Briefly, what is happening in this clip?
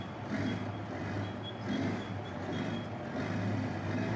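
Tracked Challenger 2-based Trojan armoured engineer vehicles driving past, their engines running and tracks clattering over the road.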